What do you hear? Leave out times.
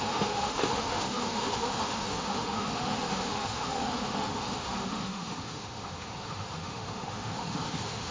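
Diesel engine of a New Holland tractor running steadily under load as it drives a tractor-mounted hydraulic sugarcane harvester through standing cane, cutting the stalks.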